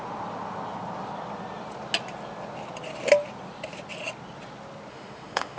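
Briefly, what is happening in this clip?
Steady outdoor background hum.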